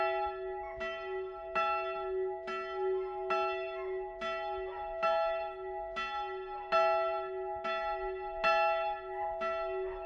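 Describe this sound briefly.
A single swinging church bell ringing.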